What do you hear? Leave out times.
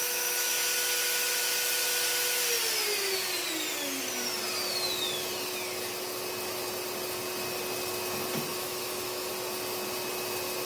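Black & Decker plunge router with a 3/4" straight bit running at speed.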